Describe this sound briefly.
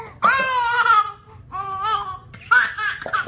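A baby laughing in high-pitched bursts: a first shorter one.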